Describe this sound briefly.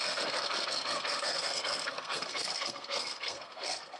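Small stationary engine powering a rebar bending machine being shut down.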